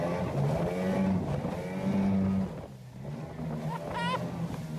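Modified 9.8 hp two-stroke outboard, ported and fitted with an 18 hp carburettor and a different exhaust tuner, running hard at speed; it eases off briefly about three seconds in and then picks back up. A short, wavering yell of excitement comes near the end.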